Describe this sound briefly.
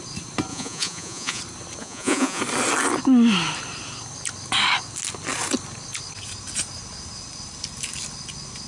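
Insects chirring steadily at a high pitch throughout.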